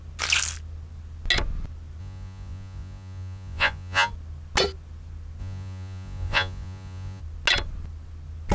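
A series of sharp clicks and light taps, about seven at irregular intervals, as aluminium cutter rings and plastic Lego bricks are set down in a round metal tin. A soft swish comes just before the first click.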